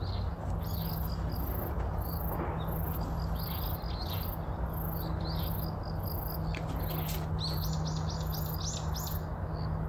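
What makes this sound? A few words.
insect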